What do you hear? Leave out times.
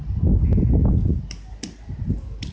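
Wind buffeting the microphone in irregular gusts.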